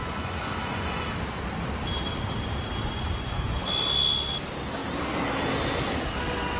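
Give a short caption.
Steady rumble of heavy city road traffic: buses, cars, auto-rickshaws and motorbikes running past. A few brief high-pitched tones sound now and then.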